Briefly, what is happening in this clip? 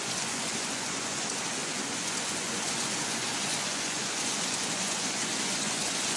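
Many bubbler fountain jets splashing up and falling back into a shallow pool, a steady even rush of water.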